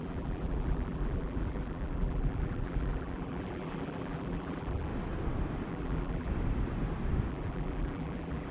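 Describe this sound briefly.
Ocean surf breaking as a steady low rush, with wind buffeting the microphone.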